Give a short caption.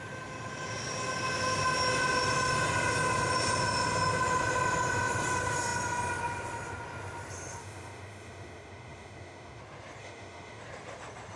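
Aurizon grain train, led by two diesel-electric locomotives, passing close by.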